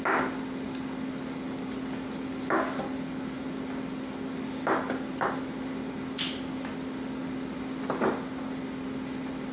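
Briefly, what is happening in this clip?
A knife knocking down onto a plastic cutting board as slices are cut from a boiled corned beef brisket: about six short, sharp taps at uneven intervals, over a steady low hum.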